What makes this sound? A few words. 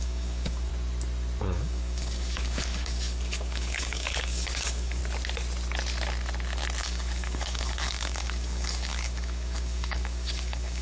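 jelly pouch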